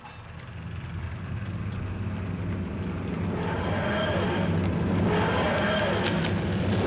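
00 gauge Bachmann Class 350 model train running into the station, its running sound growing steadily louder as it approaches. A few sharp clicks come near the end.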